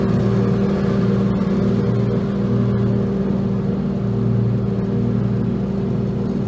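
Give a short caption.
Stand-on lawn mower's engine running steadily as the mower drives along, a constant low drone with a slight rhythmic pulsing.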